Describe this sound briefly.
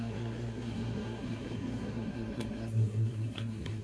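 Cordless drill running with a steady hum, boring pocket holes through a pocket-hole jig into a 2x4.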